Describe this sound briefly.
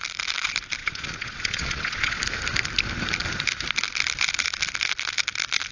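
Storm-force wind buffeting the camera microphone in torrential rain.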